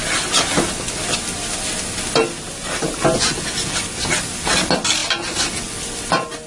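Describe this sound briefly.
A spatula scraping and stirring around a large stainless steel frying pan in irregular strokes, over the low sizzle of a flour-and-margarine roux with onion and garlic frying as it cooks.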